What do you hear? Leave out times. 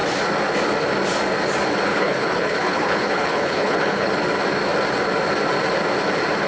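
Bernz-O-Matic JT539T swirl-flame propane torch burning steadily into a micro melting furnace, a loud, even rush of flame with no let-up while it heats a crucible of silver to melting.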